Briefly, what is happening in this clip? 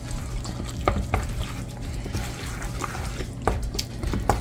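Spoon stirring waffle batter in a mixing bowl, with irregular clinks and taps of the utensil against the bowl.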